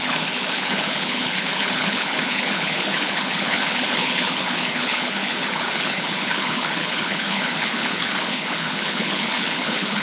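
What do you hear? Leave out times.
A stream of water pouring into an empty plastic tote and splashing on its bottom as the reservoir fills.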